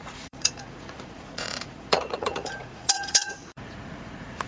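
Pots and utensils clinking during camp cooking: a few separate knocks, one ringing briefly a little past halfway.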